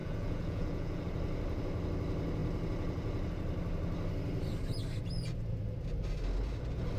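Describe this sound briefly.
Semi-truck diesel engine running steadily while the truck drives, heard inside the cab, its pitch shifting a little over time.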